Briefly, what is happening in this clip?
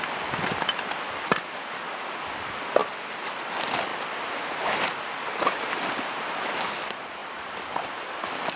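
Rustling, crinkling and light knocks of camping gear being handled: a canvas backpack, stuff sacks and a nylon groundsheet over dry leaves. There are many short, sharp rustles and clicks over a steady hiss.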